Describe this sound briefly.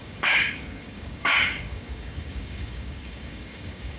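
Insects chirping steadily in a high, evenly pulsing drone.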